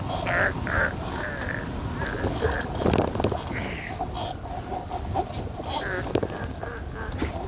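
Wind rushing over the hang glider and its microphone as it lands, with the pilot's short grunts and breaths. A loud thump about two and a half seconds in as the glider touches down.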